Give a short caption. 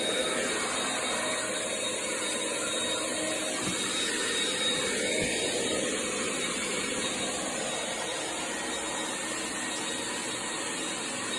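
Heavy-duty wet/dry vacuum motor running steadily as the vac sucks up floor-stripper slurry from vinyl composition tile.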